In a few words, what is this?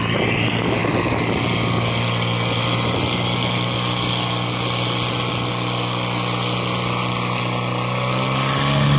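fire pump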